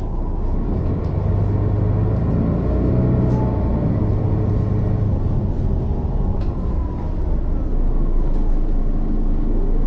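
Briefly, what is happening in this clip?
Mercedes-Benz O 530 Citaro city bus in service, heard from on board: engine and drivetrain running.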